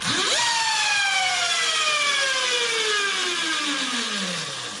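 Electric mini bike's QS138 motor given a quick burst of throttle with the rear wheel off the ground. The whine shoots up in pitch within half a second, then falls slowly and steadily over about four seconds as the wheel coasts down, with a hiss over it.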